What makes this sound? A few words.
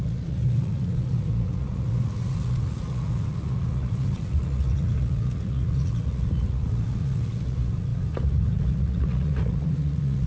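engine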